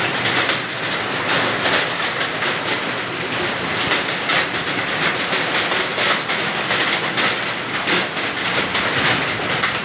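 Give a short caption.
Hailstorm: hailstones and heavy rain clattering down, a dense, steady rattle of countless small impacts.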